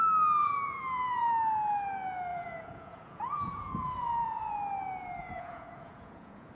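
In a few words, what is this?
siren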